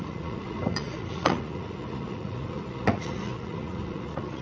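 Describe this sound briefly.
Light clicks and taps of hands working flour into a greased glass loaf pan.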